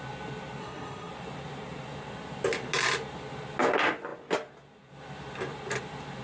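Metal hand tools clinking and clattering on a workbench, a cluster of sharp knocks about two to four seconds in and a few lighter clicks after, over a steady low hum.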